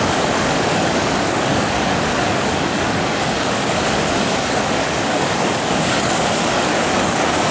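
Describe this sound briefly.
Rough sea churning and breaking in white water around a concrete breakwater.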